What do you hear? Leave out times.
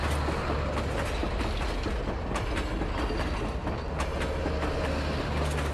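Train passing close by.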